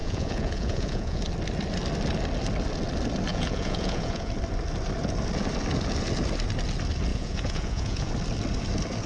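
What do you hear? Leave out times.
Steady, loud rush of wind on the microphone of a camera mounted on a moving bicycle, mixed with tyre and road noise.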